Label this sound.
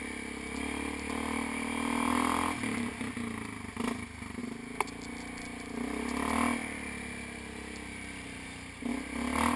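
ATV engine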